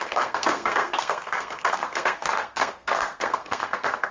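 Applause: hands clapping in a fast, irregular patter that thins out near the end.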